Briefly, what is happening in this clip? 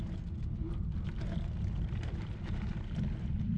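Wind buffeting a microphone carried on a mountain bike riding fast down a dirt trail, a dense uneven low rumble, with the bike rattling and clicking over bumps.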